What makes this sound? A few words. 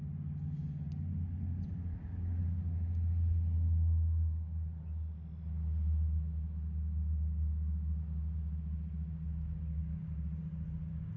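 engine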